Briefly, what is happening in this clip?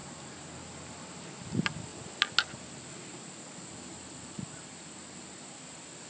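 Golf iron striking a ball.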